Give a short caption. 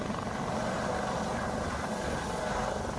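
Eurocopter AS565 Panther (Brazilian Army HM-1 Pantera) military helicopter, its twin turboshaft engines and rotors running at take-off power as it lifts off the ground into a low hover.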